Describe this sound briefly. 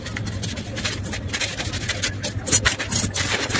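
Scissors cutting through newspaper.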